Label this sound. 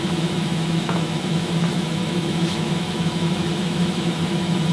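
CNC router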